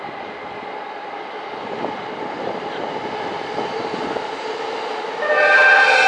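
Electric trains running on the tracks, a steady rumble. About five and a half seconds in, a loud, steady high-pitched sound of several tones sets in.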